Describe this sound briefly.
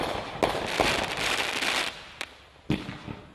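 Brothers 'Wheeler Dealer' 500-gram, 32-shot fireworks cake firing.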